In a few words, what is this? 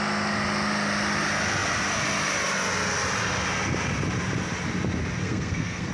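truck engine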